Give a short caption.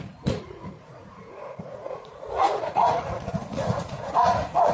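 A dog barking: about ten short, sharp barks in irregular bursts, several coming in quick pairs.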